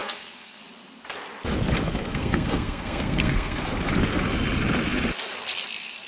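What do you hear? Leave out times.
Mountain bike rolling fast down a dirt forest trail: tyre rumble and the bike rattling, with wind noise on the microphone.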